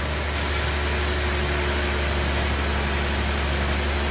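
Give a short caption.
Large sawmill band saw cutting lengthwise through a big log: a steady low motor hum under a continuous rushing noise from the blade in the wood.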